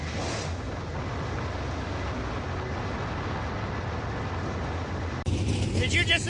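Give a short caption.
V8 engine of a dirt Super Late Model race car heard from inside the cockpit, running steadily at reduced speed as the car slows on the cool-down lap after the race.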